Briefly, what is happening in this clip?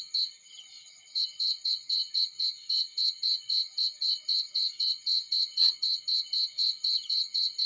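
Crickets chirping loudly in a fast, even pulsing trill.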